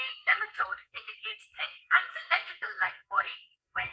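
Speech only: a narrator talking steadily, with a thin, telephone-like tone.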